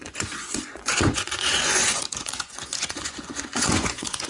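Wrapping rustling and tearing as it is pulled off a new Apple MacBook Pro power adapter lifted from its cardboard box tray, with two sharp knocks, one about a second in and one near the end.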